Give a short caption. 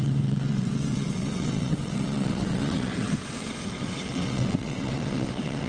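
A stream of motorcycles riding past one after another on a wet road, each engine swelling and fading as it passes, with tyres hissing on the rain-soaked tarmac.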